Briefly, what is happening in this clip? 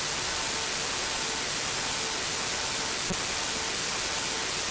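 Loud, steady static hiss at an unchanging level, like white noise.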